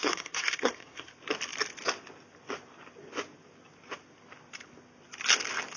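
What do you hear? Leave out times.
A person chewing and crunching crisp food, bite after bite.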